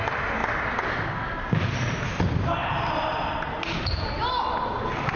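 Table tennis ball clicking against paddles and the table in a fast rally: a quick series of sharp clicks with the echo of a large sports hall.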